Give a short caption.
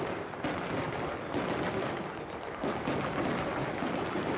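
Aerial fireworks shells bursting in a dense barrage, with many sharp reports following close on one another and overlapping into a continuous rumble.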